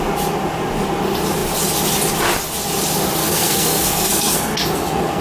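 Kitchen sink faucet running, water rushing into the sink for a few seconds from about a second in until shortly before the end, with a knock partway through.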